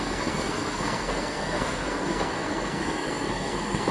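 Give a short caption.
Diesel train running.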